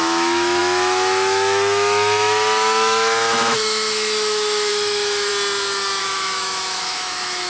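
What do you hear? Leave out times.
2004 Yamaha YZF-R1 inline-four engine, fitted with Scorpion silencers, running on a dyno.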